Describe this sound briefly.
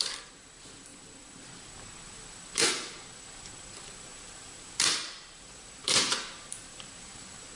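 TIM-Unitas stepped drum mechanical calculator worked by hand: sharp single clicks as keys are set and the carriage is shifted.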